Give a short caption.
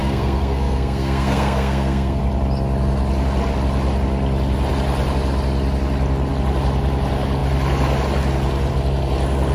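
A small boat's engine drones steadily.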